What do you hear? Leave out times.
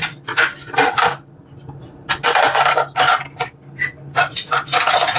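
Dirty dishes being cleared from a stone countertop: ceramic plates, metal spoons and drinking glasses clatter and clink as they are picked up and stacked, in irregular bursts with short pauses between.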